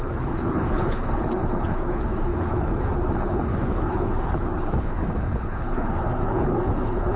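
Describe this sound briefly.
Audi RS4 (B9) twin-turbo V6 through a Milltek non-resonated sports exhaust, heard right at the tailpipe: running along at speed under heavy wind and tyre noise, the engine note falling as the car slows.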